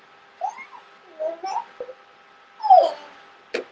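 Three or four short, faint whines from an animal, each gliding in pitch, with a sharp click near the end.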